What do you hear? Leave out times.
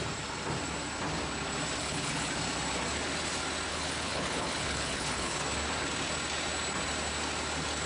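Automated side-loader garbage truck running, with several sharp clanks and bangs from its lifting arm and the cart it handles.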